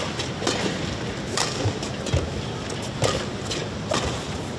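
Badminton rackets hitting a shuttlecock back and forth in a rally: a string of sharp hits, one about every second, the loudest about one and a half seconds in and near the end, over a low steady arena hum.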